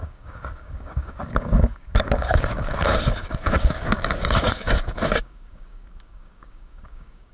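Close-up rustling, crackling and clicking of dry branches and gear as someone moves through shoreline bushes. The noise stops suddenly about five and a half seconds in, leaving only faint scattered ticks.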